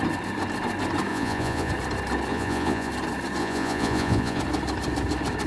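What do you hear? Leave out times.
Electric chaff cutter running, its motor driving the bladed flywheel through a belt as it chops napier grass stalks, with a steady hum over a fast, even chopping rhythm.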